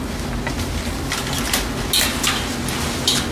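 A few light clicks and rustles from hands tucking flower stems and greenery into a floral arrangement's container, over a steady low hum.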